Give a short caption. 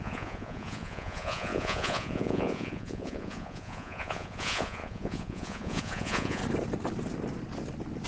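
Bicycle bumping and rattling over a rough dirt track, with a low rumble of wind on the microphone and scattered sharp knocks.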